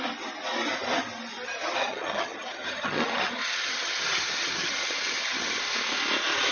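Automatic rotary polishing machine running, its polishing wheel working a spinning stainless steel mug body with a steady, loud hiss.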